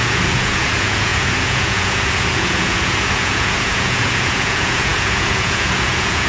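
Steady even noise of an electric fan running, with a faint low hum underneath.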